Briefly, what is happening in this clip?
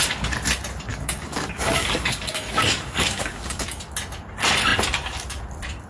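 Steel engine hoist, a rear axle hanging from its boom, being pushed by hand on its casters, giving a run of irregular rattles and clunks.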